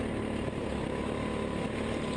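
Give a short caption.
Go-kart engine heard from onboard at speed, its pitch rising on the straights and falling away into the corners, again and again through the lap.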